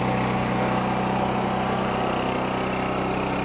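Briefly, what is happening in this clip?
Stanley All Weather 5000 portable generator's engine running at a steady speed.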